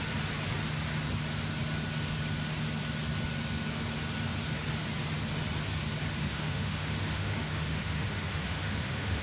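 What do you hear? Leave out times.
Paper machine running at production speed, about 810 m/min: a loud, steady drone of a low hum under an even hiss, with a faint thin high whine.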